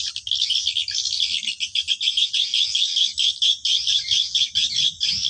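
Edible-nest swiftlet twittering: a dense, steady stream of fast, high chirps, the swiftlet calling sound used to draw birds to a swiftlet house.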